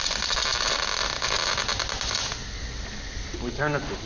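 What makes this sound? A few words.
welder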